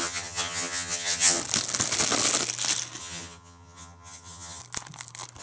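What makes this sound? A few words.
shrink wrap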